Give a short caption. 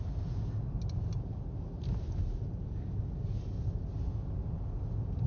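Car on the move, heard from inside the cabin: a steady low rumble of tyres and engine, with a few light knocks.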